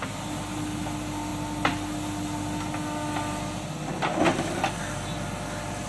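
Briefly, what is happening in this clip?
Backhoe loader's diesel engine running steadily while its bucket scrapes and clanks over the soil.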